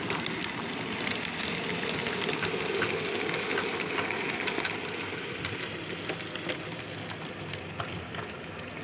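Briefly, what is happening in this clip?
Model Class 26 diesel locomotive and its wagons running along the layout track: a steady rumble with many small clicks of wheels over the rail joints.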